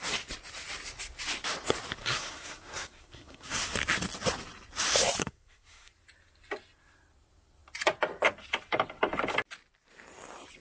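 Rustling and scraping with scattered clicks and knocks, as of things being handled in an engine bay. It goes quiet for a couple of seconds in the middle, then a quick run of sharp clicks and knocks comes near the end.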